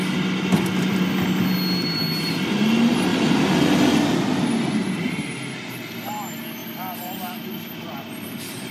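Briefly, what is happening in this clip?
Rear-loader garbage truck running with a steady engine drone and a high hydraulic whine while the packer works.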